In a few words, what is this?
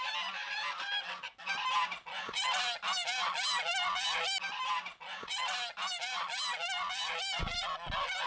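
goose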